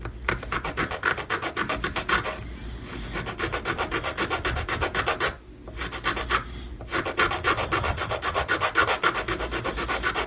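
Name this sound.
file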